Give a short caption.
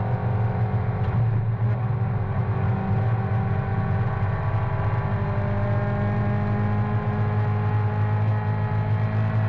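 Race car engine heard loud from inside the cabin, held at high revs.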